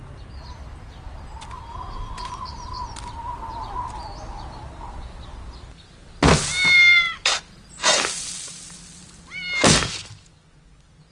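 A kitten meowing twice, loud and sudden, about three seconds apart, with a shorter raspy sound between the meows. Before that there is only faint outdoor background.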